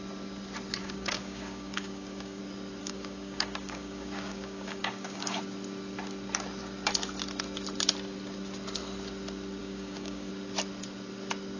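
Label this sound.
handling noise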